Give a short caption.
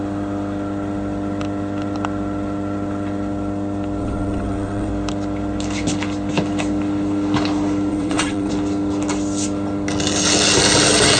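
Märklin model steam locomotive of class 050 running on the layout's track. First a steady hum with a few clicks.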